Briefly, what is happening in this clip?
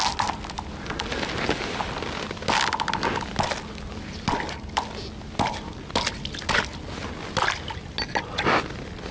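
Thin first ice, about 3 to 3.5 cm thick, being struck and broken through: a series of sharp, irregular strikes with ice cracking and clinking and water sloshing.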